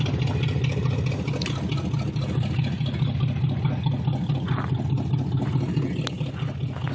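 A 1979 Camaro's 350 V8 idling steadily through glasspack mufflers welded straight to the header collectors, a loud, low exhaust note. The engine is running a little bit rich.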